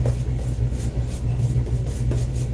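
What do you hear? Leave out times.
Shaving brush worked over a face already covered in shaving cream: soft, repeated scratchy brushing of bristles on lathered skin.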